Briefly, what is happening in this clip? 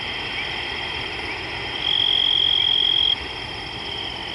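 Steady high-pitched chorus of calling frogs and insects.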